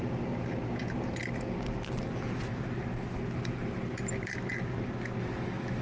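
A few light clicks and clinks of a small die-cast metal toy car being picked up and handled, a couple about one and a half seconds in and a cluster about four seconds in, over a steady low hum.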